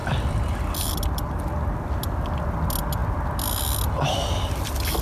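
Spinning reel on light tackle under load from a hooked pike: short bursts of high-pitched drag buzzing as the fish takes line, with a few separate clicks from the reel. Steady low wind rumble on the microphone underneath.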